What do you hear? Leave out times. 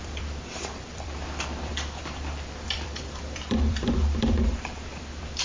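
Close-miked chewing of charcoal-grilled bulgogi: irregular wet mouth clicks.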